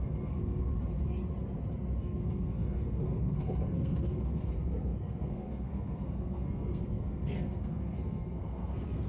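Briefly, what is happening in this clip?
Inside the passenger coach of a British Rail Class 387 Electrostar electric multiple unit running at speed: a steady low rumble from the wheels on the rails, with a faint steady hum over it.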